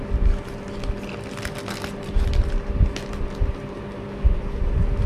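A yellow paper mailer envelope and plastic wrapping being handled: irregular rustling and crinkling with dull bumps, over a faint steady hum.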